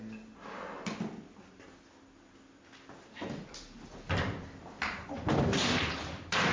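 Thumps and knocks as actors move hurriedly about a stage set, then two loud slams about a second apart near the end, like a door or cupboard banging shut.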